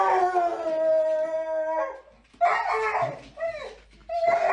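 A dog letting out a loud, long scream-like howl that slides slightly down in pitch, then a shorter wavering cry, and after a pause a third loud cry near the end. It is demanding its ball.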